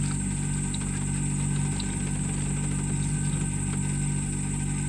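Steady low mechanical hum, like an idling engine, with a faint constant high hiss above it.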